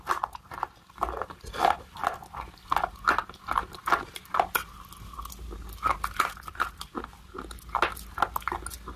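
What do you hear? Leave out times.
Close-miked biting and chewing of hard white chalk-like sticks.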